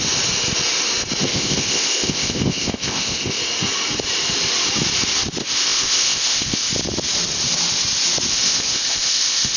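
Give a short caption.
Steam locomotive standing at the platform and venting steam with a loud, steady hiss, over a low uneven rumble.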